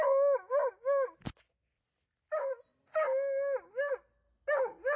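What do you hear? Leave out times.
Four-month-old Bluetick Coonhound puppy baying at a raccoon, in bouts of short wavering howls, a few held longer, about three to a bout.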